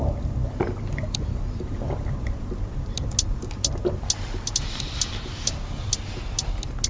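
A man gulping milk from a glass, a few faint swallows about a second or more apart. From about halfway on, faint irregular high clicks tick away in the background.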